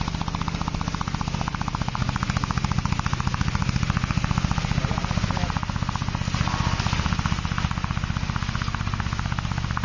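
Engine of a rubber-tracked brush mower running steadily at high speed, with a rapid, even pulsing.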